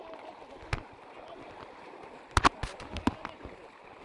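Handling noise from the recording phone: a sharp knock about a second in, then a quick clatter of four or five knocks between about two and a half and three and a quarter seconds in, over a steady low background.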